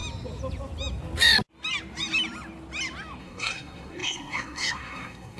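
A flock of black-headed gulls calling, many short rising-and-falling cries overlapping one another. The sound drops out for a moment just before one and a half seconds in, then the calling goes on.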